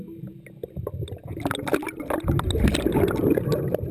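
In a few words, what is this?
underwater bubbles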